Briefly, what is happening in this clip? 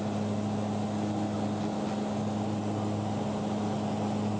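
A turboprop airplane's engine and propeller heard from inside the cabin in cruise flight: a loud, steady low drone with two strong low tones over an even rushing hum.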